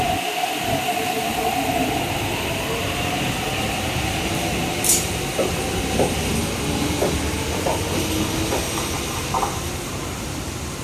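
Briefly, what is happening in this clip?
An MTR East Rail Line electric train runs past along the platform with a steady motor whine over the rumble of its wheels.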